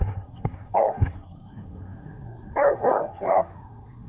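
Dog barking: a bark at the start, another about a second in, then three quick barks in a row near three seconds, with a few sharp clicks in between.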